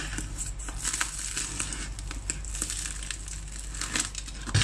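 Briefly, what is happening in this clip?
Crust of a freshly baked sourdough loaf crackling as it is torn apart by hand: a run of small, crisp cracks.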